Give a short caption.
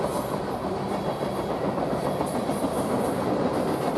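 Manifest freight train's cars (covered hoppers, a boxcar, a tank car) rolling steadily past at close range: a continuous, even noise of steel wheels on rail.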